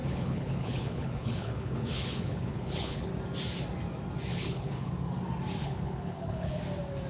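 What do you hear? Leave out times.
Passing road traffic: a heavy vehicle's engine runs steadily.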